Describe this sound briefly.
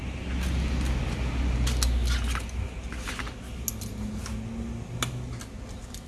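Small clicks and ticks of hands working double-sided adhesive tape onto a phone's metal frame and trimming it with a snap-off utility knife.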